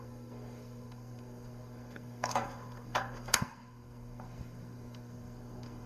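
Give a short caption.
Steady low electrical hum, with a few light clicks and knocks from handling the test setup.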